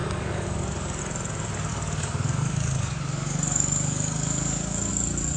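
A motor vehicle's engine running with a low, steady rumble. A thin, high, steady whine comes in about three and a half seconds in.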